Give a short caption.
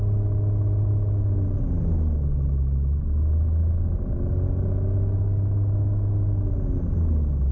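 Piper Cherokee Six's six-cylinder Lycoming engine running at run-up power, heard inside the cabin, while the three-blade propeller is cycled.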